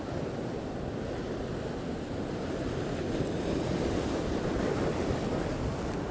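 Rough surf breaking and washing over a rocky shoreline: a continuous rushing wash that swells a little around the middle, with wind blowing onto the microphone.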